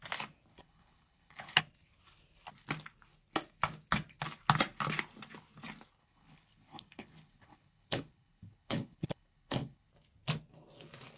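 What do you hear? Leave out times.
Plastic spoon stirring and folding a wet, foamy slime mixture with decorative sand in a glass dish, making a steady crackly squelching.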